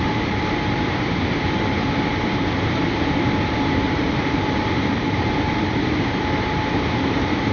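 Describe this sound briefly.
Steady cabin noise inside a Boeing 787 on its descent to land: engine drone and rushing air heard from a window seat, with a thin, steady whine.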